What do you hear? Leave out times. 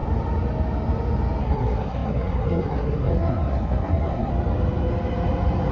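Running sound of a JR East E233 series 0 electric commuter train, heard inside the passenger car: a steady rumble from the wheels on the track with a few steady whining tones from the traction motors and inverter on top.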